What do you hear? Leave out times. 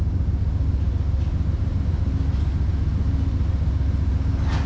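Diesel locomotives of a stopped Amtrak train, a GE P42DC and a Siemens ALC-42, idling with a steady low rumble and a faint hum that comes and goes.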